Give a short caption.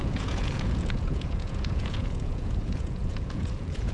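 Bicycle tyres rolling over loose gravel on a sandy gravel road, a steady crackle of small stones ticking and popping under the wheels, with low wind rumble on the microphone. The surface is loose gravel that rides like ball bearings.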